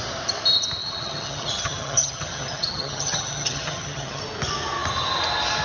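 Basketball thumping on a hardwood gym floor in a large echoing gym during live play. Sneakers squeak, most strongly in the last couple of seconds as players run the court.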